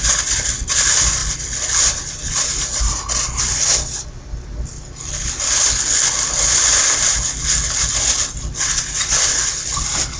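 Thin plastic bag rustling and crinkling as it is handled and unwrapped from engine parts, in irregular stretches with a brief lull about four seconds in.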